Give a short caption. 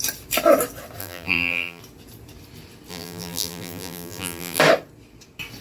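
A long carving knife sawing through a rolled porchetta's crusty skin and meat, in bursts of crunching, scraping strokes.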